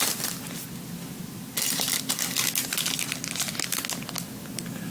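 Clear plastic bag holding model-kit parts runners crinkling as it is handled, a sharp click just after the start, then a dense run of crackles from about two seconds in until past four seconds.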